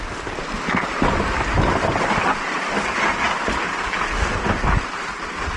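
Rain falling steadily, with irregular knocks and rustles close by.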